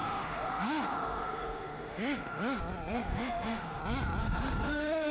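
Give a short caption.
Radio-controlled monster truck's engine revving in quick throttle blips, its pitch swooping up and falling back again and again, with stretches of steady lower running in between.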